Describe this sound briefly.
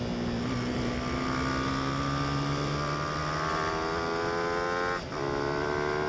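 Racing motorcycle engine heard from an onboard camera, revs climbing as it accelerates.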